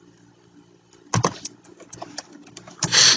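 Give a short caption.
Typing on a computer keyboard.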